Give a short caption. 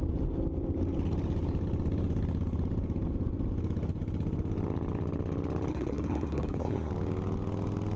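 Cruiser motorcycle engine running under way at road speed.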